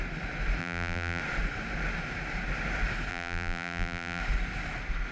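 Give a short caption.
Wind rushing over a helmet-mounted GoPro at a gallop, a steady noise with a low buffeting rumble underneath, mixed with the dull beat of the horse's hoofbeats.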